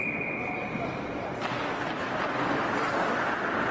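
Ice hockey game in an echoing arena: a single high whistle held for over a second, then a sharp crack of a stick on the puck about one and a half seconds in, followed by the rising voices of spectators.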